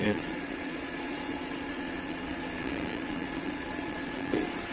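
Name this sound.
electric motor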